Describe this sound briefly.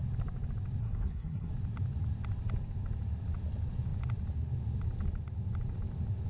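Steady low rumble of a car's engine and tyres at highway speed, heard inside the cabin.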